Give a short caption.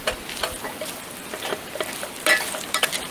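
Spicy stir-fried chicken sizzling in a 10-inch Lodge cast iron skillet.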